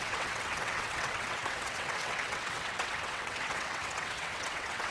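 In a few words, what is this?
applause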